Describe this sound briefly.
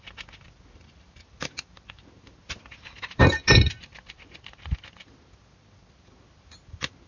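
A screwdriver working the small screws out of an angle grinder's metal gear housing, with faint scraping, and metal parts set down on the bench with scattered clicks and knocks.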